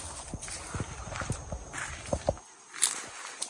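Footsteps of a person walking over grass and garden ground, soft steps about two a second. A low rumble on the microphone drops out about three-quarters of the way through.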